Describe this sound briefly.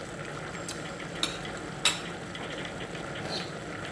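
Chicken and vegetables bubbling in a pot on the hob, with a metal spoon clinking and scraping against the pot as they are stirred.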